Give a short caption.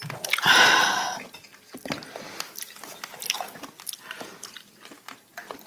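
Close-up eating and drinking sounds: chewing and crunching on roast chicken, swallows of beer, and glasses and cutlery clinking.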